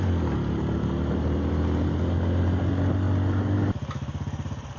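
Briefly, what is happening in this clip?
Motorcycle engine running close by.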